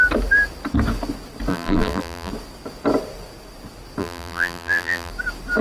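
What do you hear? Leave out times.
Mountain bike ridden along a dirt forest singletrack.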